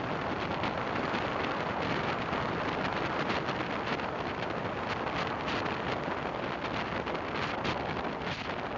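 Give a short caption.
Wind rushing over the microphone of a camera on a moving motorcycle at road speed: a steady, dense rush with rapid buffeting that buries the engine and tyre noise.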